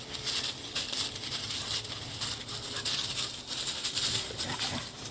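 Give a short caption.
Two dogs, an adult and a puppy, play-wrestling and chasing over dry fallen leaves.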